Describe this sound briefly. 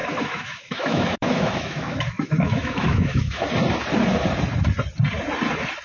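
Water splashing and pouring as plastic buckets are dipped into a shallow pond and emptied out, one after another in uneven surges: the pond is being bailed dry by hand.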